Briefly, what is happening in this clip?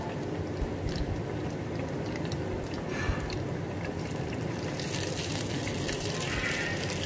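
Ghewar batter frying in hot fat in a tall steel pot.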